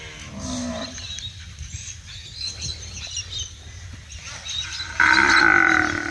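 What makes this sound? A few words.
cattle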